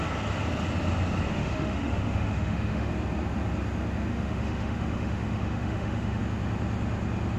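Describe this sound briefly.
Diesel locomotive's engine and cooling equipment running steadily at a standstill.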